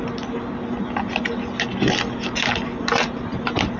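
A sheet of paper being folded and creased by hand: a scatter of short, irregular crinkles and taps, over a low steady hum.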